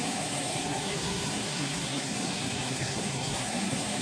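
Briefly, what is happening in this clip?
Fire truck engines running at idle: a steady, even low drone.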